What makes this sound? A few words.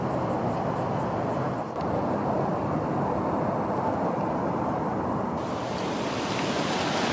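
wind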